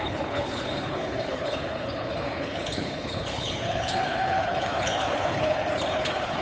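Basketball game on a hardwood court: the ball bounces and sneakers squeak amid players' and spectators' voices, with a brief high-pitched squeak about six and a half seconds in.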